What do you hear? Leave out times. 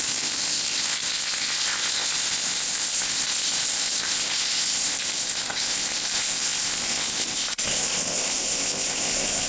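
Assorted fish pan-frying in oil on a round griddle pan, with a steady sizzle and fine crackles of spitting oil.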